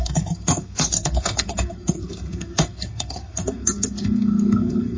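Computer keyboard keys clicking as a line of code is typed: quick, irregular keystrokes, thinning out with short pauses after about three seconds.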